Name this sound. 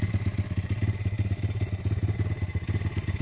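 motorcycle engine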